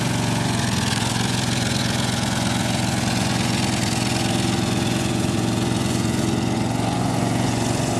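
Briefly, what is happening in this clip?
Toro Greensmaster 3100 riding greens mower's engine running steadily as the machine drives across the grass, its pitch shifting slightly a few times.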